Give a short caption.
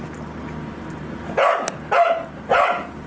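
A dog barking in short runs of three or four sharp barks.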